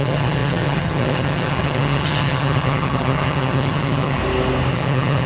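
A steady low droning hum with a strong low tone and fainter overtones, even in level throughout.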